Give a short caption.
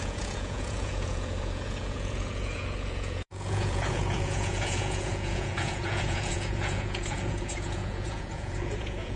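Farm tractor's diesel engine running steadily under load.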